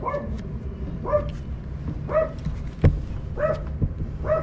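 A dog barking over and over, short barks about once a second.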